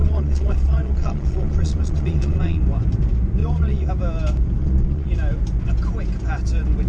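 Steady low rumble of a van's cabin, engine and road noise, under a man talking.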